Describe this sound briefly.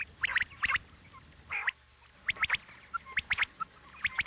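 Rain quail calling.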